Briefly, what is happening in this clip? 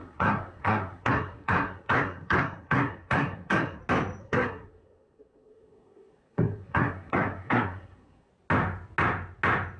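Hammer driving nails through a wooden bracing batten into eucalyptus shoring posts.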